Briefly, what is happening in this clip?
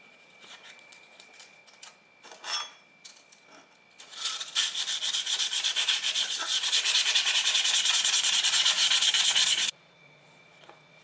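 Fine abrasive paper rubbed by hand along the metal shank of a caulking iron.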